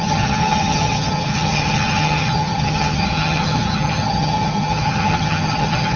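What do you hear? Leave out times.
Rotary carving tool on a flexible shaft running steadily with a constant motor whine, its Kutzall burr grinding into cottonwood to hollow out a carved flower.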